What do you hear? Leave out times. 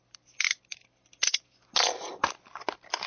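Cardboard trading-card box and its packs being handled and opened: scattered clicks, taps and crinkly rustles.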